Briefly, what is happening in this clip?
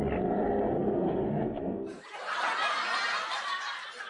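A group of men laughing, loud and muffled with a low rumble underneath.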